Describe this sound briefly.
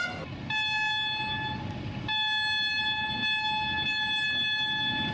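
A string of locomotive air-horn blasts, several different horns in turn: long held chords broken by short toots, over the low rumble of the trains.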